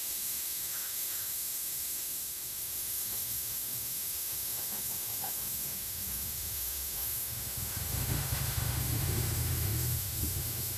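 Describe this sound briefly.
Compressed air hissing steadily through a gravity-feed spray gun as it lays the first coat of high-solid clearcoat.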